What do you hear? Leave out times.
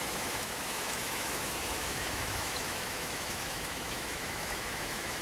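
Steady rain falling on trees and foliage, with gusting storm wind moving through the canopy.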